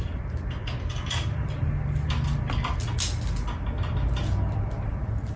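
Detangling brush being pulled through wet, curly hair: short, irregular scratchy strokes over a steady low hum.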